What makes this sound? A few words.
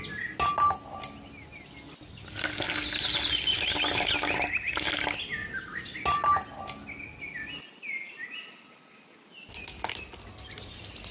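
metal dish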